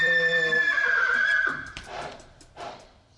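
A horse neighing: one loud, long whinny of about two seconds that holds a high pitch and then tails off.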